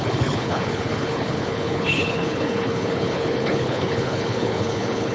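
Busy street traffic on a wet road: a steady wash of passing cars and motorcycles, with a steady engine hum underneath.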